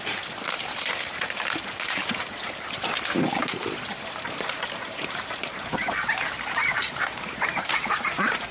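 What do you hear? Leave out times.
Ducks quacking.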